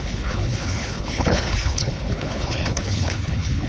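The end of a wet kitten's meow right at the start, then a low steady background rumble with a single sharp click about one and a half seconds in.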